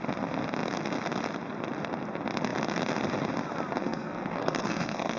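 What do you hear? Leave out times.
Massed aerial fireworks heard from a distance, the many bursts merging into one continuous, steady rumble without separate bangs.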